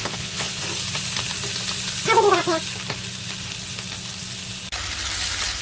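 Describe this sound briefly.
Mackerel steaks sizzling in hot oil in a frying pan: a steady frying hiss, with a few light clicks against the pan.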